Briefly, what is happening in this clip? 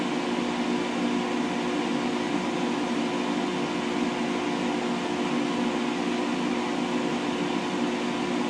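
Hobby spray booth's extraction fan running steadily: an even motor hum with a steady rush of air.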